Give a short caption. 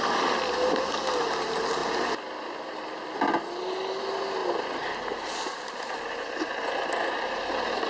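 Suzuki Jimny 4WD driving through a muddy, puddled track, its engine and tyres growing louder as it comes closer, with mud and water splashing.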